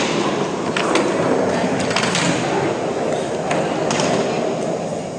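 Gym scooter boards rolling across a hardwood gym floor: a steady rumble from their small caster wheels, with several sharp clacks along the way.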